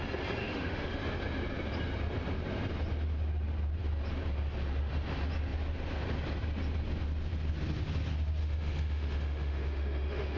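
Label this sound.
freight train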